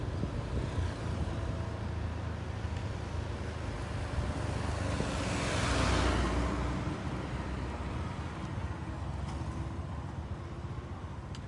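Road traffic running steadily, with a truck passing close by about halfway through, its engine and tyre noise swelling to a peak and then fading.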